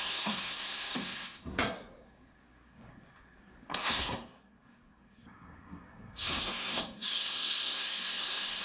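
Compressed air hissing from a hand-held pneumatic tool used on aluminium airplane parts, in three bursts: a long one at the start, a short one about three and a half seconds in, and a longer one in the second half with a brief dip.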